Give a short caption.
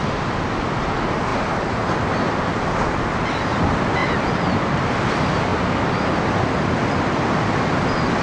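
Ocean surf breaking and washing steadily onto the beach and rock shelf.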